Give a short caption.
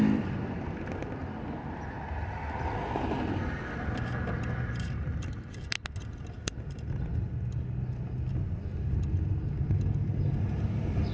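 A car driving, heard from inside the cabin: a steady low engine and road hum.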